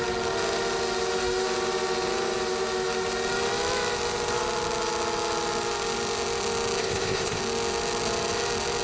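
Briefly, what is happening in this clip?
ZMR250 mini quadcopter's SunnySky 2204 brushless motors and propellers whining in flight, heard close up from the onboard camera over a steady rush of air.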